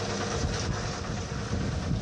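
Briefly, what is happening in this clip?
Portable drum concrete mixer's engine running steadily, with occasional clatter over it.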